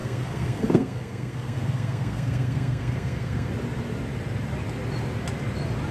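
Steady hum of road traffic, with a short louder sound about a second in and a couple of light clicks near the end.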